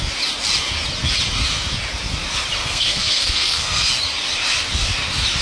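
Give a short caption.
A large flock of rose-ringed parakeets calling all at once: a dense, unbroken chatter of overlapping shrill squawks.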